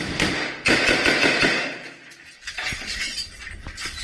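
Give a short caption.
Rifle gunfire at close range in a gunfight.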